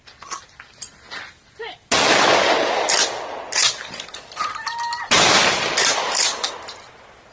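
Remington 870 Express 12-gauge pump-action shotgun fired twice, about three seconds apart, each shot a loud bang with an echoing tail. Between the shots there are two sharp clicks of the pump being racked.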